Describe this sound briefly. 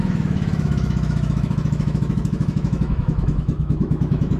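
Outrigger boat's engine running loud, throbbing in quick pulses.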